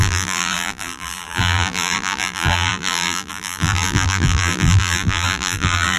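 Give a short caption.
A wet magic eraser scrubbing a boot's rubber wedge sole.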